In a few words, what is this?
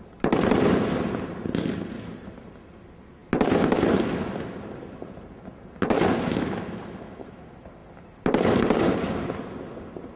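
fireworks cake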